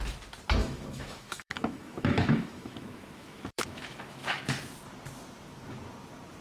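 A few short knocks and handling clatters, with a door being moved near the start. The sound drops out abruptly twice.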